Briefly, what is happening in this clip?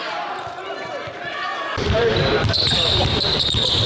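Basketball being dribbled on a gym floor.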